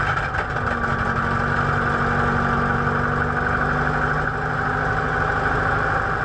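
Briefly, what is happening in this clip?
Pitts Special biplane's piston engine being cranked, with rapid pulsing.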